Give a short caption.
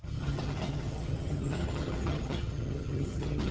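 Class 50 diesel locomotive's English Electric 16CSVT V16 engine working hard ahead of the coach, mixed with wind buffeting and wheel clatter.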